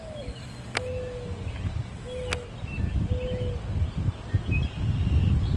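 Outdoor ambience with wind rumbling on the microphone, a dove cooing four low notes (the first swooping up and down, then three held notes) and faint small-bird chirps. Two sharp clicks about a half and two seconds in.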